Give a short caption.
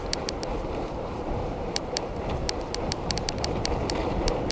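Bicycle, a 1997 Giant Iguana 650b commuter, riding at a steady cruising speed: a continuous rush of tyre and wind noise with frequent irregular clicks and rattles.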